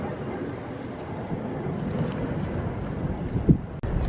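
Wind buffeting the camera's microphone, a steady low rumbling hiss, with a brief thump near the end.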